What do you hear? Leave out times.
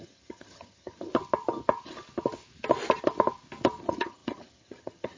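Wooden spatula stirring and scraping frying chicken in a large aluminium pot over a campfire: rapid clicks and scrapes of wood on metal over a sizzle.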